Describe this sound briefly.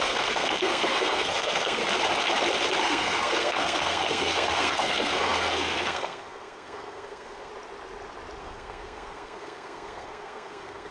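Shallow canyon stream running steadily.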